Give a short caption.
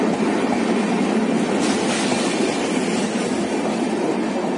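Passenger train coaches rolling past along the platform as the train pulls in: a steady, loud rumble of steel wheels on the rails that slowly gets quieter.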